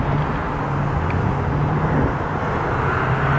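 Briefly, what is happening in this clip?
Steady hum of urban traffic.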